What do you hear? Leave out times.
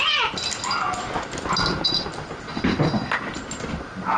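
A hairless dog and a hairless cat play-fighting.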